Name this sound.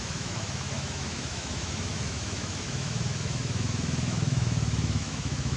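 ambient noise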